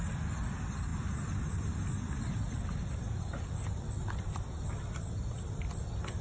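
Outdoor background with a steady low rumble and a handful of faint, sharp clicks spread through the middle and later part.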